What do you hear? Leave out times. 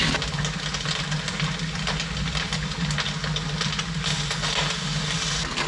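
Chopped vegetables and egg sizzling in a large steel wok as a metal spatula scrapes and stirs them, over a steady low hum.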